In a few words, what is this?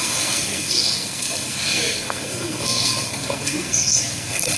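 birds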